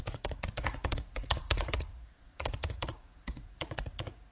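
Typing on a computer keyboard: fast key clicks for about two seconds, a short pause, a second quick run, then a few scattered keystrokes before it stops.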